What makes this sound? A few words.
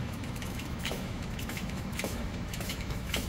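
room tone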